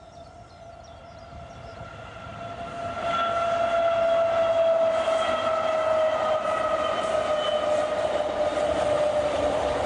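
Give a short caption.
Class 90 electric locomotive hauling a container freight train past.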